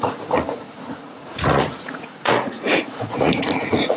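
Fluted pastry wheel rolling across a sheet of filled egg-pasta dough on a wooden board, cutting it into strips: soft, irregular scraping with light knocks.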